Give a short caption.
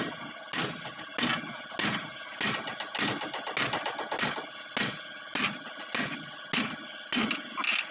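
Hammer driving a steel kingpin down through a truck's front-axle steering knuckle.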